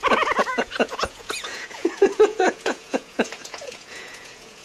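A person laughing, with high squealing peals that rise and fall, most of it in the first second and again about two to three seconds in, mixed with scattered sharp pops.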